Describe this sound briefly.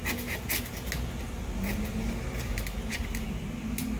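Small metal pick scraping and clicking along the edge of a Google Pixel's midframe, a quick irregular series of sharp ticks and scratches, with a low drifting hum underneath.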